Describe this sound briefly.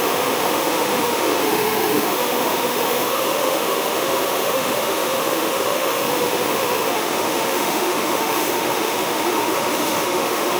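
Sandblast gun in a blast cabinet firing abrasive with compressed air: a steady, unbroken hiss as it strips rust and paint from the steel body of a vintage Tonka dump truck.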